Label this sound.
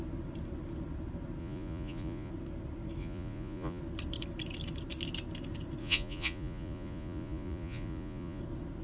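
metal parts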